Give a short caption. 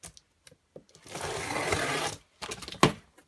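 Cardboard shipping box being handled and opened: scattered knocks and scrapes of cardboard.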